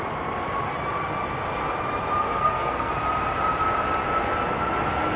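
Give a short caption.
Aircraft engines whining at an airport, the whine rising slowly in pitch over a rumble that grows gradually louder.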